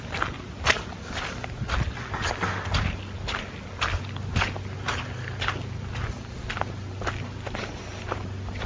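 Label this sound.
footsteps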